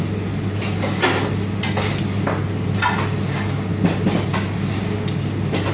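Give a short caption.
Kitchen clatter: scattered clinks and knocks of metal utensils, pans and dishes over a steady low hum.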